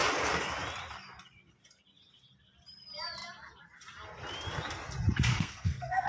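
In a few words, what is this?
gate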